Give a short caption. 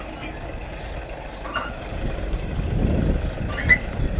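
Articulated lorry, a Scania tractor unit pulling a box semi-trailer, reversing slowly: the diesel engine runs steadily at low revs.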